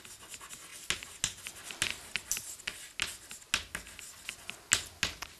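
Chalk writing on a blackboard: a quiet, irregular string of short taps and scratches as a line of words is written out.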